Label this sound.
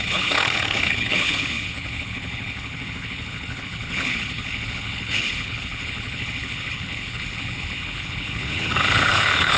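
motorcycle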